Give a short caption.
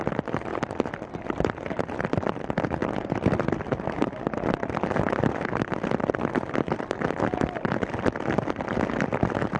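Rain falling, with a dense crackle of drops striking a surface close to the microphone, steady throughout.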